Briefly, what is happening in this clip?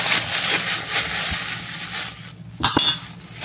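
Paper towel rustling as small derailleur parts are wiped clean by hand, in stretches with pauses between. A few sharp clicks and clinks from the parts (cage plates, spring, pulley wheel) being handled and set down on the bench.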